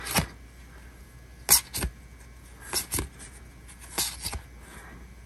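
Baseball trading cards being slid and flicked off the front of a hand-held stack, one at a time: a series of brief, faint swishes and clicks a second or so apart.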